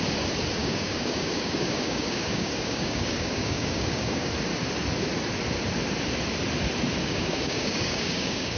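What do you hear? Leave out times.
Ocean surf breaking and washing up a sandy beach: a steady rush of noise that swells a little now and then.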